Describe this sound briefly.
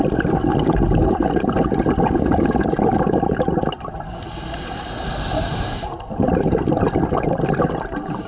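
Scuba regulator breathing heard underwater. Four short hissing inhalations through the regulator each give way to a longer, louder rush of exhaled bubbles.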